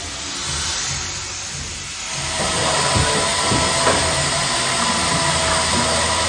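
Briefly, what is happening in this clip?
Compressed-air spray gun hissing in a continuous spray.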